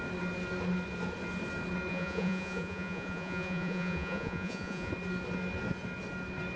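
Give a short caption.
Loaded coal train's freight cars rolling steadily past on the rails, with steady high-pitched tones held above the rolling noise.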